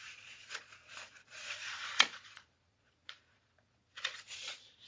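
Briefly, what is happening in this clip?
A sheet of paper being folded by hand: it rustles and crinkles as it is moved and as the creases are pressed and run flat with the fingers. The sound comes in several short bouts with pauses between.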